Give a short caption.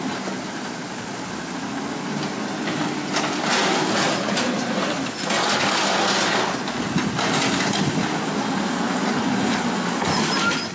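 Automated side-loader garbage truck at work: repeated clanks and bangs as its arm dumps a cart.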